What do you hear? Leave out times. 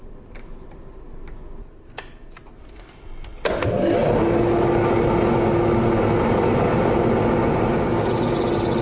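A few light clicks as the bowl is fitted into the chuck.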